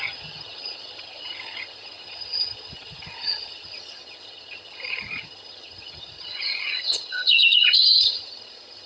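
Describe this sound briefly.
Nature-sound background of animal calls, croaks and chirps, the kind made by frogs and birds. Four loud, rapid trilled calls stand out.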